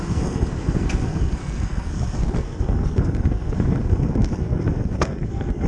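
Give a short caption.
Heavy wind buffeting the microphone, a steady low rumble.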